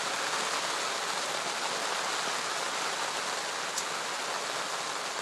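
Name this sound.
rain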